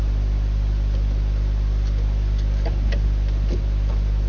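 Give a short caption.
Steady low electrical hum on the nest-box microphone.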